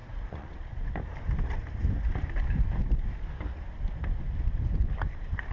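Wind buffeting the microphone of a chest-mounted GoPro on a moving bicycle: a loud, fluctuating low rumble, with scattered clicks and rattles.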